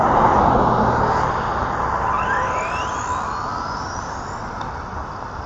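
A vehicle passing: a rush of tyre and motor noise that swells to a peak about half a second in and then slowly fades. A thin whine rises sharply in pitch around the middle.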